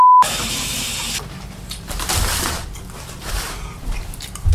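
An edited-in censor bleep, a pure tone of just under a second that blanks out a word right at the start. After it come quieter room sounds with a couple of low thumps.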